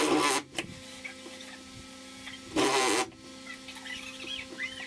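Cordless drill with a spade bit boring through the boat's plywood in two short bursts, the first at the start and the second about three seconds in. Between the bursts, birds chirp faintly.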